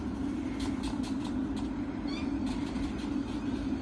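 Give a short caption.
Thameslink Class 700 electric multiple unit standing at the platform, its equipment giving a steady low hum.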